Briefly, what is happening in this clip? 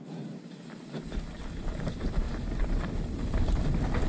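Wind buffeting an action camera's microphone while a hardtail mountain bike rolls down a dirt trail, with a rattle of clicks and knocks from the bike over the rough ground.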